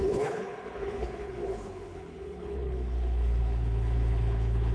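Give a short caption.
Infiniti G37's 3.7-litre V6, breathing through Stillen headers and Tanabe test pipes, revved with the car standing still.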